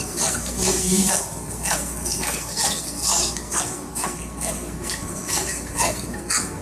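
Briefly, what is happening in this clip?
Dog chewing on a toy.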